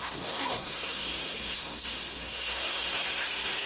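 Water from a hose sprayer blasting against the underside of a lawn tractor's mower deck: a steady hiss of spray that shifts a little partway through as the jet moves.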